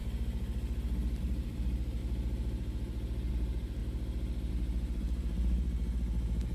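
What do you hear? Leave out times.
2015 Kawasaki Ninja 300's parallel-twin engine idling steadily through a Yoshimura exhaust, warming up.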